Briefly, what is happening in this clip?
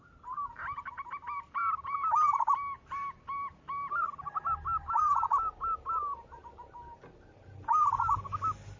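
Zebra dove (perkutut) singing.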